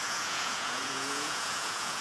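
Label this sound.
background noise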